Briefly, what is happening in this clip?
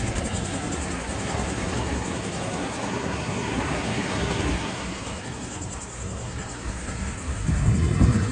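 Waves breaking on a beach, with wind buffeting the microphone in low rumbles.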